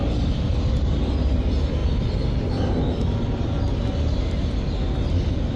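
Steady low outdoor rumble of ambient background noise, with one brief tick about five and a half seconds in.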